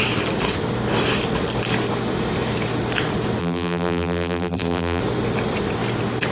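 A person eating instant ramen noodles from a fork: short wet slurps and chewing sounds come every second or so over a steady low hum.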